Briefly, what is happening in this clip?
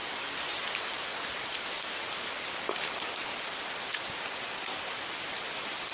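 Insects calling in one steady, high-pitched, unbroken drone, with a few faint scattered clicks.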